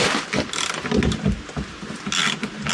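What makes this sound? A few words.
ratchet wrench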